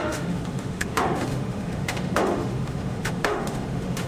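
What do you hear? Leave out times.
Eggs being cracked one after another against the rims of stainless-steel pans.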